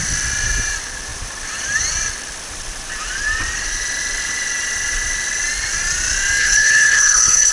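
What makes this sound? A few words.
motor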